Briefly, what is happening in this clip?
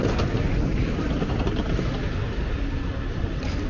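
Steady low rumble of city-street ambience.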